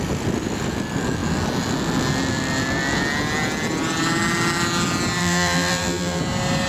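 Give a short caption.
Radio-controlled model autogyro flying, its motor and propeller giving a whine that slides up and down in pitch as it passes and changes throttle.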